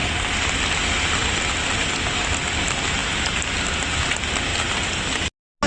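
Rain falling steadily on a car's windscreen, heard from inside the car, with a steady low rumble underneath and scattered faint drop ticks. The sound cuts out for a moment near the end.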